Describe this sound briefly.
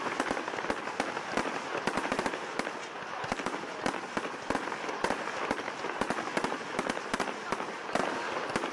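Aerial fireworks bursting in rapid succession.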